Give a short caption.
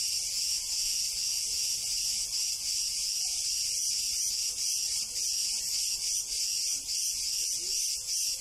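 Cicadas singing in a steady, high-pitched buzz.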